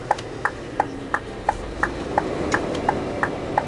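Turn-signal indicator ticking in a truck cab: an even tick-tock of alternating higher and lower clicks, about three a second, over the low running of the truck's diesel engine.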